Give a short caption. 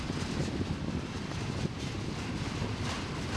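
Freight train of tank cars rolling past at a level crossing: a steady rumble with the clickety-clack of steel wheels over the rail joints.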